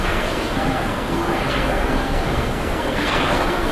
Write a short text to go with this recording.
inside the shopping mall opernpassagen, soundmap nrw - social ambiences and topographic field recordings